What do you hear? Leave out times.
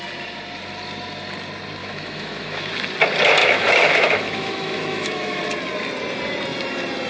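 LPG forklift engine running as the forklift drives up, growing louder as it nears.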